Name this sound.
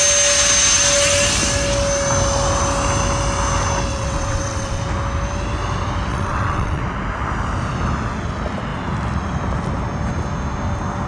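ducted fan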